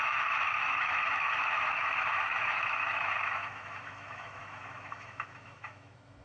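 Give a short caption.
Model diesel locomotive's LokSound sound decoder playing the engine sound of a DB class 212 diesel through its small speaker, a steady running noise.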